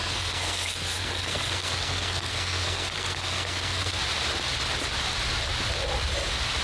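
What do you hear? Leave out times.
Steady outdoor hiss with a faint high steady tone and a low rumble underneath, broken by a few light taps and scrapes as wooden sticks are pushed into loose soil.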